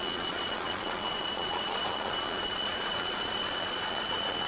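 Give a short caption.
Pet force dryer (high-velocity blower) running steadily, a loud rush of air from its hose nozzle with a constant high-pitched whine.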